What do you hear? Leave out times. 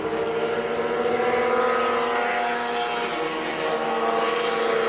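Several small 850 Promocional class race cars running at high revs on track, their engine notes overlapping and rising and falling in pitch as they go round.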